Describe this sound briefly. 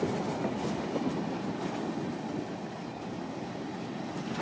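Freight train of tank cars rolling past close by: the steady rumble and clatter of steel wheels over the rail joints, swelling louder a couple of times.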